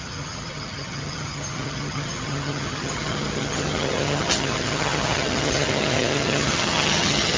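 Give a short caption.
Road traffic.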